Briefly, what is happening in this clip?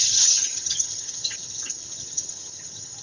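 Chopped onions hitting hot oil in a nonstick frying pan.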